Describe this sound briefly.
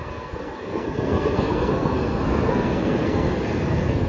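Ocean surf breaking and washing up a sandy beach, with wind on the microphone.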